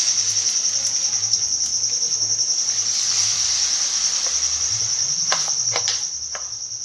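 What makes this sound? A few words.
frying food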